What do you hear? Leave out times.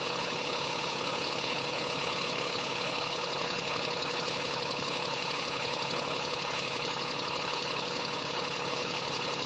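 BharatBenz 2828 truck diesel engine idling steadily, heard up close at the fuel pump during a diesel metering unit pressure test.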